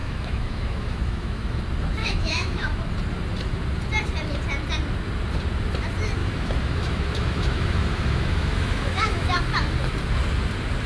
北屯公園, Beitun Dist., Taichung City - Walking in the Park
Walking in the Park, traffic sound, Childrens play area, Binaural recordings, Sony PCM D100+ Soundman OKM II
1 November 2017, ~18:00